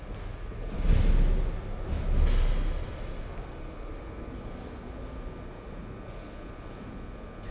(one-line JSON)
{"title": "berlin, mariendorfer damm: ullsteinhaus - the city, the country & me: entrance hall of the ullstein building", "date": "2013-09-04 11:29:00", "description": "entrance hall, broken lamp, visitors entering or leaving the building\nthe city, the country & me: september 4, 2013", "latitude": "52.45", "longitude": "13.38", "altitude": "46", "timezone": "Europe/Berlin"}